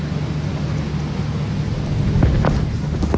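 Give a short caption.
Steady low hum of cricket-ground ambience on a broadcast sound track.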